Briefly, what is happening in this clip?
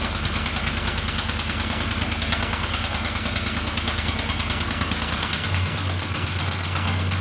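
Single-cylinder Petter diesel engine running steadily under load, driving a dynamo, with a fast even beat.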